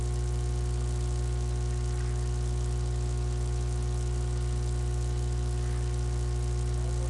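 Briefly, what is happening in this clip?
Steady electrical mains hum with many overtones over a constant hiss, picked up by a webcam microphone.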